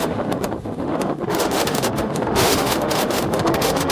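Wind blowing across the camera's microphone, a steady rush that eases briefly about a second in.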